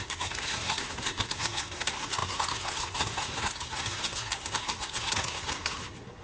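Wire hand whisk beating melted butter and sugar in a stainless steel bowl, the wires clicking rapidly and rhythmically against the metal, with a brief pause a little after five and a half seconds in.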